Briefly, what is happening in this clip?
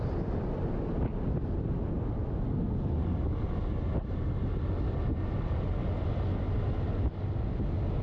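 A car on the move: steady engine and road noise, with wind buffeting the microphone and the engine note drifting slightly.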